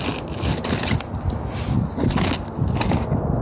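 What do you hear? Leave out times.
Handling noises of work.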